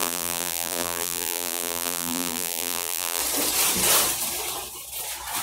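A plastic wall-sticker sheet rustling and crinkling as it is handled, in short irregular bursts.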